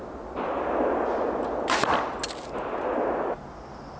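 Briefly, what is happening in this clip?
A few sharp crunching footsteps in snow.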